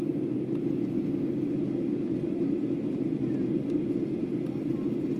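Steady cabin noise of a jet airliner in flight: the even, low roar of the engines and the air rushing past the fuselage, heard from a window seat.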